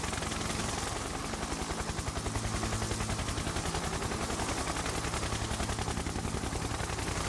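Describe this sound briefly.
Helicopter rotor chopping steadily in a rapid, even beat over a low engine hum, swelling a little now and then.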